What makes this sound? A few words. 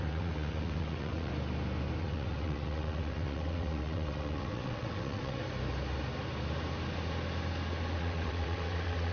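wheel loader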